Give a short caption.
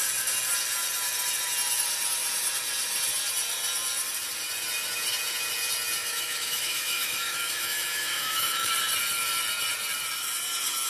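A power tool running continuously under load: a high, steady whine whose pitch sags and recovers as it bites into the work.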